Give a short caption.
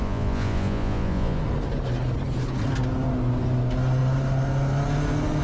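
Spec Miata's inline-four engine running at race pace.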